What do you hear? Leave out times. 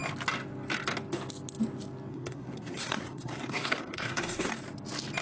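Ten-yen coins dropped one after another into a Japanese drink vending machine's coin slot, clinking and clicking as each falls through the coin mechanism and is counted. A steady low hum runs underneath.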